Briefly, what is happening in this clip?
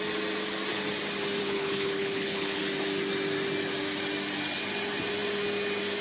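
Fakir Deluxe Öko Line 9800S carpet-washing machine running steadily, its green upholstery nozzle drawn over the sofa fabric to extract the wash water. The motor tone wavers slightly as the nozzle moves.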